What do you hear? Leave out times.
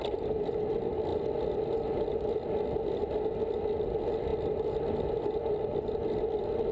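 Steady, dull rush of wind and tyre noise from a bicycle riding on asphalt, picked up by a camera on the handlebars.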